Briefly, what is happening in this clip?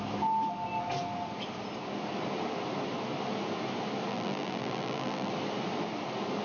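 MTR Metro-Cammell train's door chime at a station stop.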